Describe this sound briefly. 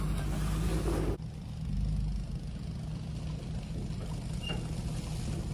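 Pickup truck engine running under load as it tows a loaded dump trailer up an icy, snow-packed slope, with tyre noise on the ice.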